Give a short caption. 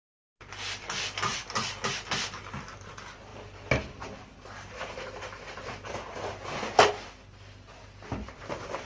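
Rubber-gloved hands scrubbing a ceramic washbasin and wiping a mirror with a cloth: uneven rubbing and scraping with several sharp knocks.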